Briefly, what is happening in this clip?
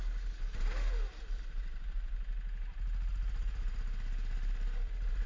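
Drift kart motors revving up and down again and again.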